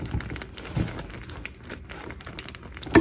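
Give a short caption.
Utensil knocking and scraping against a saucepan now and then as baking soda is stirred into hot, foaming caramel syrup, over faint bubbling.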